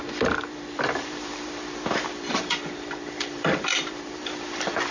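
Sharp metal clicks and knocks from handling the reassembled M1 Garand action in its cleaning cradle. The two loudest come about half a second in and a little before the four-second mark, with a few lighter taps between them.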